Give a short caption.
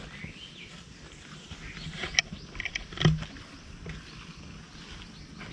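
Stray orange-and-white cat.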